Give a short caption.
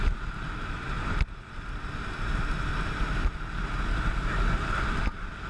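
Wind rumbling on the action camera's microphone on a moving Honda CBR600F motorcycle, with the bike's inline-four engine note rising and falling underneath. The sound drops briefly a few times.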